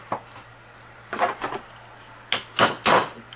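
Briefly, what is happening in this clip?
Hammer tapping a steel pin punch to drive the worn pivot pin out of a SRAM Force AXS rear derailleur: light metallic clicks and taps as the punch and parts are handled.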